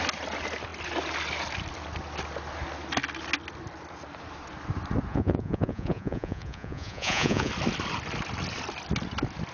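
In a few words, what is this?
ice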